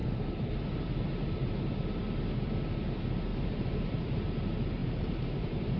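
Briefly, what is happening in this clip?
Steady cabin noise inside a Boeing 787 airliner.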